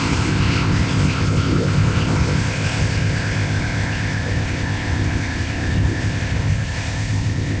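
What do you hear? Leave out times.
Twin-turbo LS-based V8, a sleeved 5.3 truck engine, running at a steady idle on the dyno.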